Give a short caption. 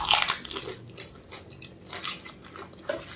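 Crisp fried golgappa (pani puri) shells being bitten and chewed with the mouth close to the microphone. Several loud crunches come at irregular intervals, with quieter chewing and small clicks between them.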